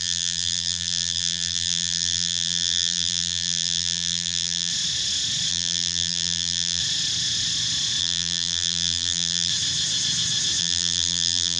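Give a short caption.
Loud, steady chorus of insects shrilling without a break, with a faint low hum underneath.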